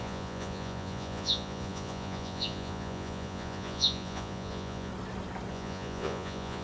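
A low steady hum, with three short, high, bird-like chirps that dip slightly in pitch, spaced a second or so apart in the first half.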